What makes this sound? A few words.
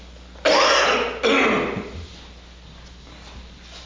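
cough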